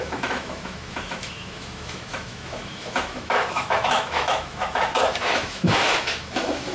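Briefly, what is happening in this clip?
Hand assembly of a steel tripod tattoo arm rest: screws being turned into the padded rest and metal parts handled, giving small clicks, scrapes and knocks.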